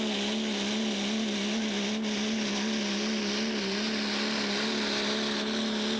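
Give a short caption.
Diesel Dodge Ram pickup pulling a sled, its engine running hard under full load in one steady drone.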